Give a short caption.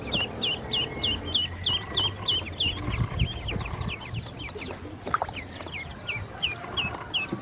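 Ducklings peeping.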